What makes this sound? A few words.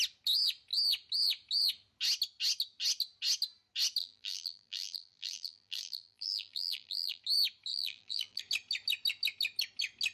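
shrike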